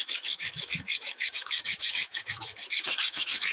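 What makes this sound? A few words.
scissor sharpening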